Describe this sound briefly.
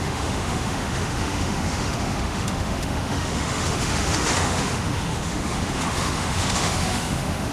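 Wind buffeting the microphone in a steady low rumble, with harbour water washing against a rocky shore, swelling a few times.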